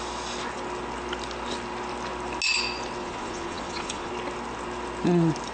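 A metal spoon clinks once, sharply, against a bowl about two and a half seconds in, and a short hummed 'mmm' of someone tasting food follows near the end. A faint steady hum sits under it.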